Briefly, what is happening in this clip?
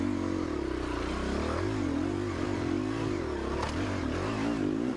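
KTM enduro dirt bike engine revving hard under load while it climbs a steep rock ledge.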